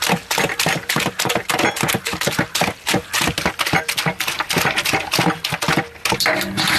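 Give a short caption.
Hand-crushed grape mash and juice being worked.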